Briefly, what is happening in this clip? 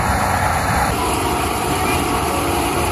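Tractor-driven paddy threshing machine running steadily: a dense mechanical drone from the engine and the spinning threshing drum.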